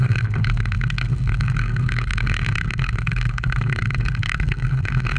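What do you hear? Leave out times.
Steady wind rushing over the microphone of a bicycle-mounted camera, with a low rumble from road tyres rolling on asphalt at riding speed.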